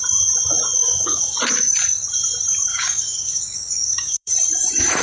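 Steady high-pitched drone of forest insects, with scattered faint rustles and clicks close by. The sound cuts out completely for an instant about four seconds in.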